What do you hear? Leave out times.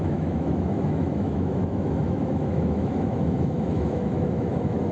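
Metro train of the 81-717/714 family running steadily on the line.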